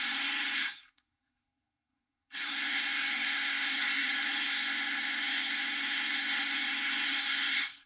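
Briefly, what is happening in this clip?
A small electric motor running with a steady whirring whine in three runs.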